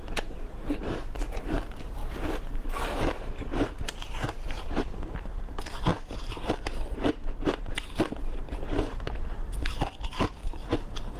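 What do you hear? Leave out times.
Close-miked crunching and biting of shaved ice eaten by the spoonful: a dense, continuous run of crisp crackles and crunches.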